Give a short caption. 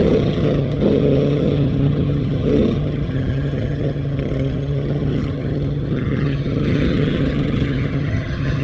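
KTM dirt bike engine being ridden hard.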